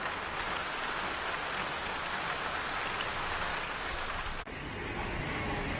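Steady hiss of falling, splashing water, with an abrupt break about three-quarters of the way through before it goes on.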